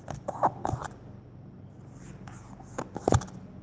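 A pen scribbling in short, irregular scratching strokes, in a burst in the first second and another, louder one about three seconds in, over a steady low hum.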